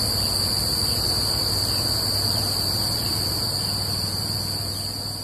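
A steady, high-pitched chorus of field insects, unbroken and easing off slightly near the end.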